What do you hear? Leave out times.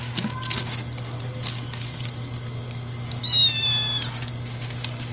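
Cat scrabbling and rustling about in a cardboard box.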